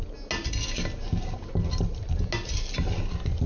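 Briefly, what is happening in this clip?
A wooden spatula stirring chunks of corn on the cob with butter in a ceramic-lined pot: the cob pieces tumble and knock against each other and the pot.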